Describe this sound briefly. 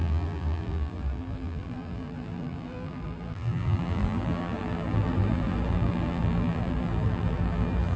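A 3.5 cubic-metre self-loading concrete mixer's diesel engine running steadily as the machine is driven and manoeuvred.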